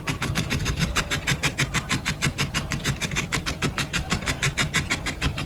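Single felting needle stabbing quickly and evenly into wool felt, faint soft pokes at roughly eight a second, as the wool is packed down to shape a needle-felted dog's face.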